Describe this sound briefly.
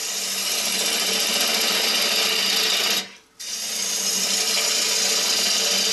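A bowl gouge hollowing a spinning wooden bowl on an electric lathe, pushed straight into the wood.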